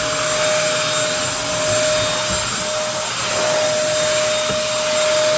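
Corded stick vacuum cleaner running with its brush head pushed over carpet: a steady rush of air with a steady whine that drops out briefly about two and a half seconds in.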